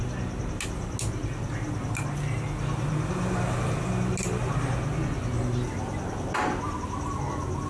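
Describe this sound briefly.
Low steady hum from a powered-up DIY bridge power amplifier, with a few small clicks.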